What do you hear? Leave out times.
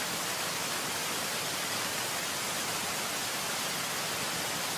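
Steady, even rush of running water that starts abruptly.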